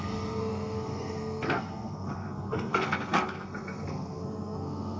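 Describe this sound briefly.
Hitachi ZX200 tracked excavator's diesel engine running steadily under load while it digs a ditch.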